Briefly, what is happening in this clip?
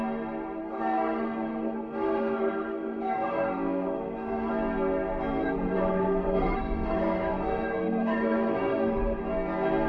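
Full peal of church bells, all the bells swinging and striking together in an overlapping, continuous ringing that calls the congregation to the Sunday service.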